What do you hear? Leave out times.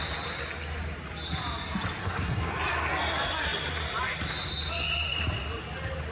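Echoing sports-hall ambience of indoor volleyball on hardwood courts: many voices and shouts, volleyballs being struck and bouncing on the floor as sharp knocks, and short high-pitched squeaks scattered throughout.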